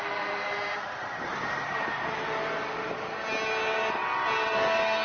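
Semi-truck air horns blowing as the trucks pass, held chords one after another, louder from about three and a half seconds in, over the running of the trucks.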